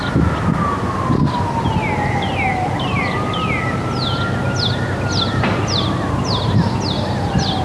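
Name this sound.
train horn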